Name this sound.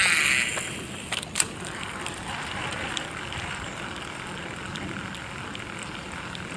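fishing reel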